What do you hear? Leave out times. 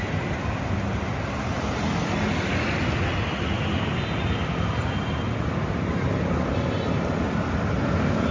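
Road traffic at a city junction: a steady mix of engine and tyre noise.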